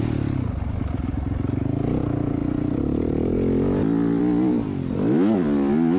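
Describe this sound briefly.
Motocross bike engine revving hard, its pitch climbing and dropping again and again as the rider opens and closes the throttle and shifts gears around the track.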